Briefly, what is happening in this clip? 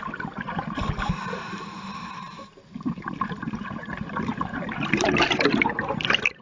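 Scuba regulator breathing underwater: exhaled bubbles rushing and gurgling past the diver's head in long bursts, broken by short quieter gaps at each inhalation.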